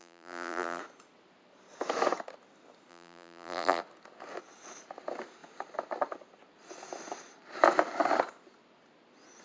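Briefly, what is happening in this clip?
Hard plastic parts of a Tonka toy tow truck being worked by hand.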